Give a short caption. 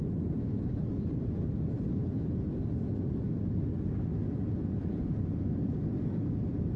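Steady low roar of an airliner's engines and airflow during the climb after takeoff, heard inside the cabin.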